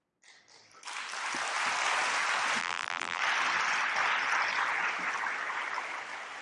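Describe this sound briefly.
Audience applause.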